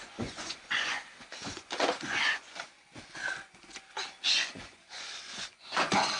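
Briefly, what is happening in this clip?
Short, irregular breathy panting and small vocal noises close to the microphone.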